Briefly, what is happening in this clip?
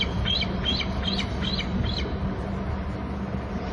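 Eaglet calling.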